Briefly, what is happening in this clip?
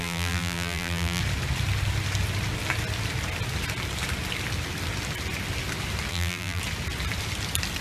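Steady rain falling on a wet paved path and fallen leaves, an even hiss with scattered close drop ticks.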